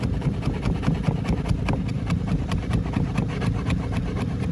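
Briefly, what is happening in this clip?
Cleaver chopping vegetables on a wooden cutting board: a quick, continuous run of knocks of the blade striking the wood.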